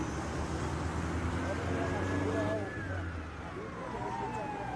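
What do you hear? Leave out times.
An emergency-vehicle siren wailing, each cycle rising quickly and falling slowly, over a background of bystanders' voices and low traffic hum.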